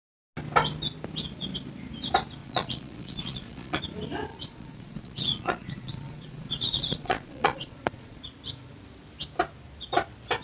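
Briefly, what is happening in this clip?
Young chicks cheeping faintly in quick, high, repeated peeps, mixed with sharp ticks of beaks pecking grain off a concrete floor.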